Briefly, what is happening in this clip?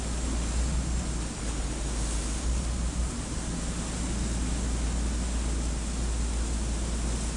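Steady rush of water churning between a fast boat's hull and the side of a large ship, over a deep steady rumble, with no breaks or distinct events.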